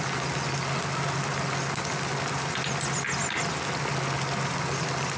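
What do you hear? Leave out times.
Cream sauce with meat and mushrooms simmering in a pan, a spatula stirring and scraping against the pan now and then, over a steady low hum.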